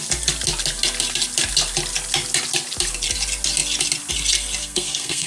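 A metal fork stirs a thin yeast-and-water batter in a plastic bowl, clicking and scraping against the bowl in a quick, even rhythm of about four to five strokes a second.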